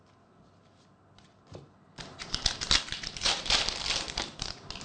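Foil wrapper of an Upper Deck Goodwin Champions trading-card pack being torn open and crinkled by hand, starting about two seconds in after a couple of light clicks.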